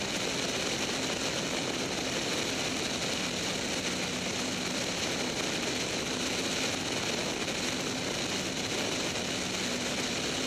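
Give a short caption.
In-flight drone of a Lancair 360's four-cylinder Lycoming 360 engine and propeller on approach to land, mixed with heavy rushing wind on a camera mounted outside under the wing. The noise is loud and steady throughout, with a faint hum underneath whose pitch shifts slightly a couple of times.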